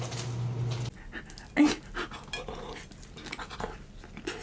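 Close-up wet mouth sounds of eating soft frosted cake: scattered lip smacks and chewing clicks, one louder about two seconds in. A steady low hum runs under the first second and then stops.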